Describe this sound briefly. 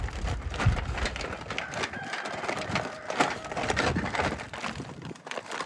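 Aluminium foil crinkling as hands fold and crimp the edges of a foil parcel, an irregular run of crisp crinkles and rustles.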